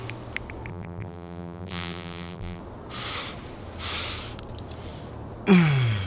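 A man sniffing in deeply three times, then letting out a loud voiced sigh that falls in pitch near the end. A quick run of small clicks comes about half a second in.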